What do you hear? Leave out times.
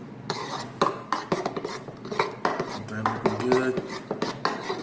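Metal spoon stirring a thick sour cream sauce in a ceramic bowl, with repeated quick clinks and scrapes against the bowl's sides and a wet, sticky stirring sound.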